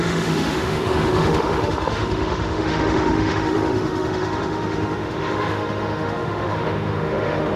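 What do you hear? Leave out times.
Firefighting helicopter carrying a water bucket on a long line, its rotor and turbine engine droning steadily.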